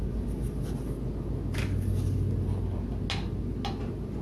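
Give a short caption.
A steady low electrical hum, with a few faint clicks and taps as a gloved hand sets the MIG welding gun against the patch plate.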